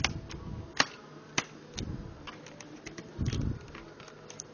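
Sharp plastic clicks and taps, with a few dull knocks, from a 2000 Honda Accord instrument cluster's parts being handled and pressed into place. The two loudest clicks come about a second and one and a half seconds in.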